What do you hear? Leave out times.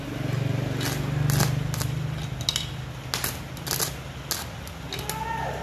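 Stick-welding arc crackling in irregular sharp snaps as the electrode is struck and restruck on scrap metal, over a steady low hum. This is a test weld showing that the repaired inverter welder now strikes and holds an arc.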